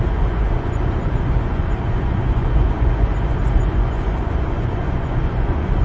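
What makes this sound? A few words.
car interior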